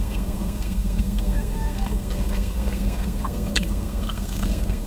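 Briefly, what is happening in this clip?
Chewing and biting into a crispy-battered cheese corn dog, with scattered small crunches and clicks over a steady low hum.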